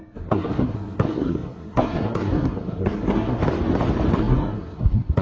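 Heavy gunfire: sharp shots at irregular intervals, roughly two a second, over a constant crackle of further shots, starting about half a second in.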